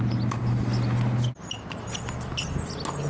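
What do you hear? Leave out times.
Tennis ball struck by a racket in rally practice.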